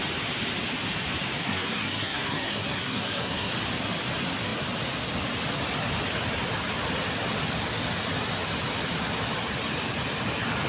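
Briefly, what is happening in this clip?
Steady, loud rushing of floodwater pouring out through the open spillway of a brimming dam reservoir, mixed with wind on the microphone.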